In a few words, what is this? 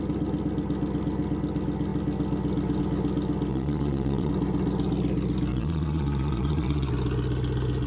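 car exhaust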